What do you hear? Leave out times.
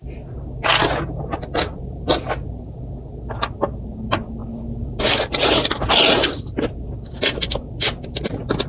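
Cardboard jigsaw puzzle pieces being handled on a table: a scattered run of light clicks, taps and scrapes.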